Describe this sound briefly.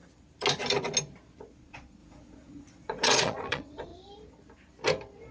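Scattered clicks, knocks and rattles of a JCK cut-off saw's metal fittings being handled.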